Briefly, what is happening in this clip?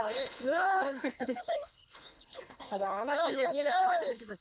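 Boys' voices talking and calling out excitedly.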